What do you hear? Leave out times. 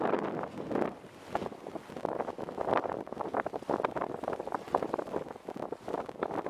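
Wind buffeting the microphone aboard a small sailboat under way, with the rush of the boat moving through the water.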